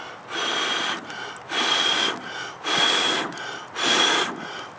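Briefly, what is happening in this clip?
A person blowing hard on campfire embers to bring them up into flame.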